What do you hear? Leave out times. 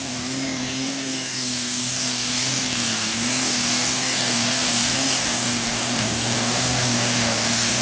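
Heavy super stock pulling tractor's engine running hard under full load as it drags the sled, with a thin high whine above the engine note and the noise building over the run.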